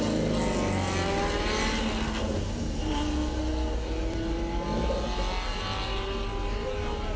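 Alfa Romeo GT Junior 1300's twin-cam four-cylinder engine heard from inside the stripped race cabin, held at raised revs and blipped, its pitch rising and falling, while the car waits at the start of a hill climb.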